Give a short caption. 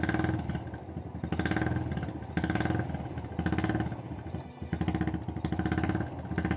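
Honda Astrea Legenda's small single-cylinder four-stroke engine running.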